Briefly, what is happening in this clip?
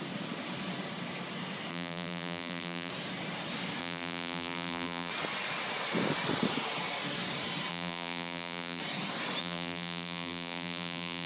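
Quadcopter with DJI brushless motors flying, its propellers giving a steady buzzing whine whose pitch wavers slightly as the throttle changes.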